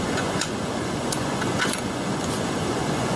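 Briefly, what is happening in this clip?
Light clicks of small plastic parts being handled as plastic bushings are taken out of a quadcopter's motor mount.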